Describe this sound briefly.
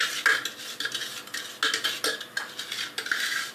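A kitchen utensil scraping and clinking against a bowl as butter-mixed Oreo cookie crumbs are emptied out of it. Scattered clicks run throughout.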